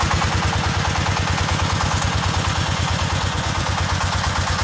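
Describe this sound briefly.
Single-cylinder diesel engine of a công nông farm dump truck chugging steadily at low revs.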